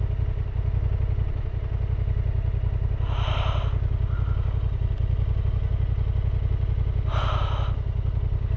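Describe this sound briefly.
Honda Transalp 750's parallel-twin engine running steadily as the motorcycle rides along.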